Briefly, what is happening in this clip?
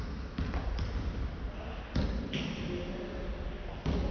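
Basketball bouncing on a wooden sports-hall floor: several sharp thuds at irregular intervals.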